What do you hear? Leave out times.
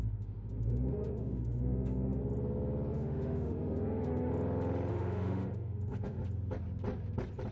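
Scion FR-S's 2.0-litre flat-four boxer engine through a Tomei full titanium exhaust, headers and joint pipe, heard from inside the cabin, revving up and down through gear changes.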